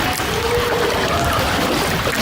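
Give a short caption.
Rowed boat moving over calm water: a low, even wash of water with scattered faint knocks and clicks.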